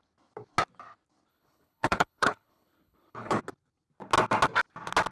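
Hammer striking the wooden crate framing again and again, knocking the nailed boards loose. The blows are sharp and irregular: one about a second in, then a run of blows from about two seconds on, several in quick pairs.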